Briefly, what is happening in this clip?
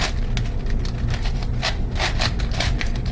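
ShengShou 8x8x8 puzzle cube's plastic layers clicking and clacking as they are turned fast in a speedsolve: a quick, uneven run of clicks with brief pauses.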